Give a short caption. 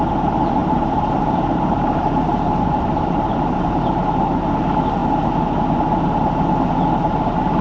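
Car driving: steady road and engine noise with a constant mid-pitched hum and no sudden events.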